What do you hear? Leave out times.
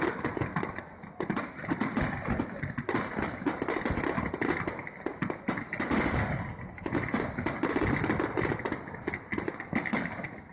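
A large fireworks display: a dense barrage of aerial shells bursting in quick succession, bang on bang with continuous crackle.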